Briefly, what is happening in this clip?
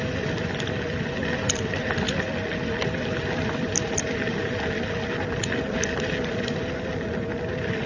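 NIU KQi2 electric kick scooter riding on an asphalt path: a steady hub-motor whine over tyre-on-road rumble.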